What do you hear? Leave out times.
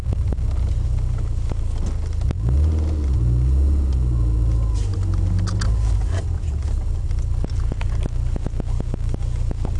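Lancia Delta heard from inside the cabin while driving: a steady low rumble of engine and road noise.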